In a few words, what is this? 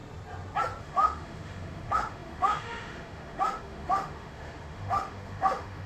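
dog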